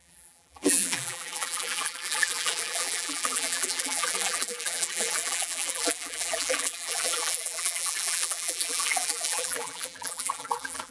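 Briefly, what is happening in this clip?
American Standard Washbrook urinal flushing.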